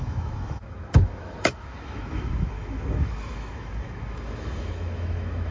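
Two sharp clicks about half a second apart as the hood latch of a Jeep Grand Cherokee L is released and the hood is raised, over a low steady rumble.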